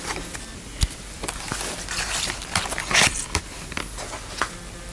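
Scattered clicks and light knocks from a DVD box set being handled and opened, about five in all.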